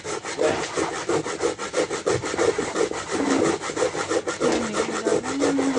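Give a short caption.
Coconut being grated by hand on a coconut grater over a metal pot: rapid, even scraping strokes.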